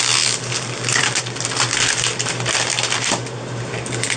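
Clear plastic cover film being peeled off a diamond painting's sticky canvas, crinkling and crackling: a rustle in the first half second, then a run of short crackles.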